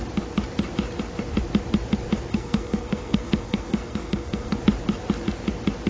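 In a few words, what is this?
stylus tapping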